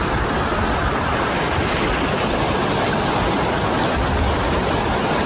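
Creek water running over rocks: a steady rushing hiss of flowing water, with a few brief low rumbles.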